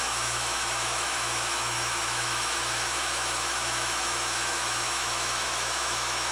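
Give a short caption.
Alexander Model 3A pantograph engraving machine running, its spindle cutter engraving a watch dial chapter ring into a metal blank.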